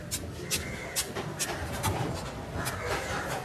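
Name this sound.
knife chopping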